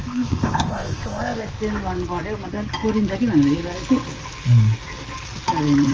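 Goat meat with onion and turmeric sizzling in hot oil in a pressure cooker as it is stirred and turned with a steel ladle, the ladle clicking and scraping against the pot now and then.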